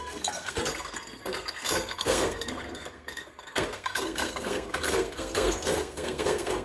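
A twin-shaft shredder's steel cutters crunching up hard white pieces, a dense run of sharp cracks and clinks. It dies away near the end as the cutters run empty.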